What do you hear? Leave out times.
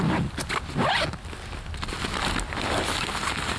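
Zipper on a Coleman Sundome tent's fabric carry bag being pulled open in several quick rasping strokes.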